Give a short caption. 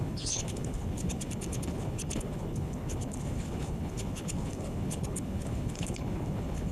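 Grooming scissors snipping through a dog's fur: faint, sharp little clicks in quick runs, with pauses between them.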